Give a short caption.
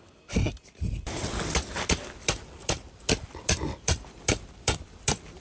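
Tent pegs being hammered into the ground with a mallet: a few dull knocks.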